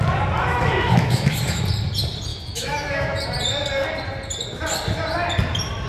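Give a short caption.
Basketball being dribbled and bounced on a hardwood gym floor, with indistinct voices of players and spectators calling out across a large gym throughout.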